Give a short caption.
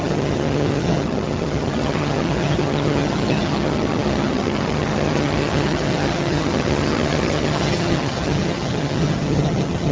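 Wind buffeting an outdoor microphone, a gusty rushing noise that swells and drops.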